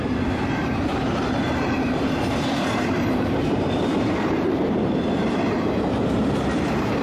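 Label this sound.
freight train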